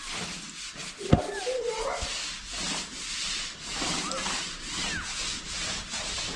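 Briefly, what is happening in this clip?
Paintbrush bristles scrubbing wet white paint onto a plastered wall.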